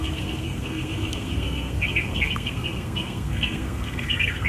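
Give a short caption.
A bird singing in the background.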